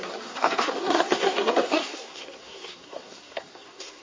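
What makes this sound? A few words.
puppy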